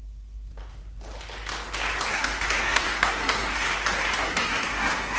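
Audience applause breaks out about a second in and swells into dense, steady clapping.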